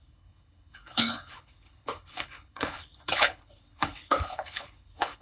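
Metal spoon knocking and scraping against a stainless steel mixing bowl as a rice-noodle salad is tossed. Sharp, irregular clacks begin about a second in.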